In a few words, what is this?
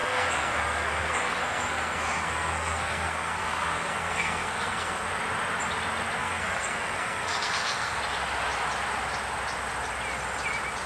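outdoor ambience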